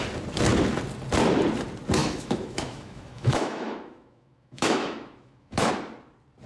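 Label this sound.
balloon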